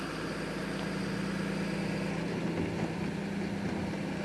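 Garbage truck engine idling with a steady, even hum.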